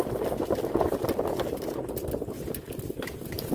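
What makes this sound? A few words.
wind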